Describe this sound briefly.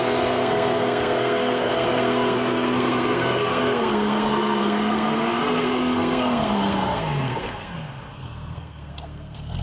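A 1964 Unimog's turbo diesel engine working hard on a steep muddy climb.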